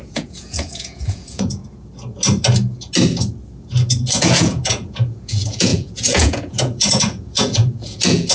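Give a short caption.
Knocks, clicks and rustling of hands and tools working on metal fittings under a kitchen sink as the new faucet's bolts are tightened.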